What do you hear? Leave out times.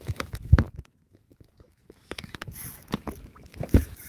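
Irregular clicks, knocks and rustles of handling, with a few heavier low thumps.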